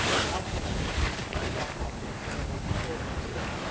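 Wind rumbling and buffeting on the microphone, with a short burst of hiss right at the start.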